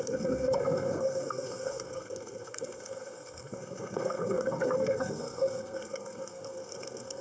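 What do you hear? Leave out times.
Scuba regulator breathing heard underwater.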